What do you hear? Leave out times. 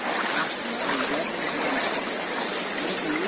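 Floodwater of the overflowing Meenachil River rushing steadily through a flooded lane and over submerged bushes.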